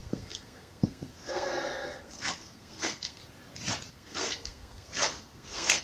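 A man's short, sharp exhalations through the mouth, faint, about two a second, the breath forced out with each punch thrown in the air, after one longer breath about one and a half seconds in.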